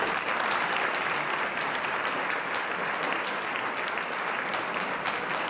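Large audience applauding, the clapping breaking out suddenly and holding steady as a dense patter of many hands.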